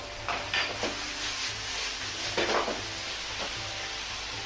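Metal ladle stirring and scraping chicken and eggplant through thick sauce in a sizzling wok. A few separate scrapes stand out over the steady sizzle, the loudest about two and a half seconds in.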